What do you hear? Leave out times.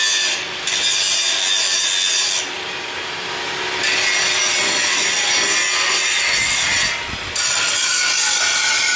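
Workshop machinery running loud and steady.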